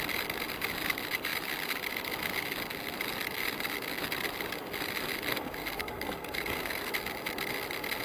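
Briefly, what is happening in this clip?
Steady engine and road noise from a slow-moving motor vehicle, heard from on board.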